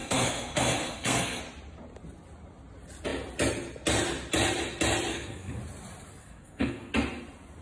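Hammering: sharp blows about two a second, each with a short ringing tail. They come in a run of several strokes, pause for about two seconds, come in another run, then fall to a few spaced-out strokes near the end.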